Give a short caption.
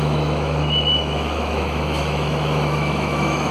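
Passenger coaches of a departing express train rolling past: a steady rumble of wheels on rails, with short high-pitched squeals now and then.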